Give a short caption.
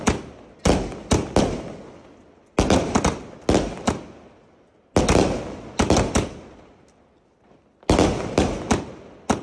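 A 240-shot firework cake firing: a rapid run of sharp bangs as shots launch and burst overhead, coming in volleys with a few short pauses.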